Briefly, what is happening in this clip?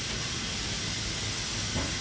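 A steady, even hiss that holds at one level throughout, with a few faint voices in the background.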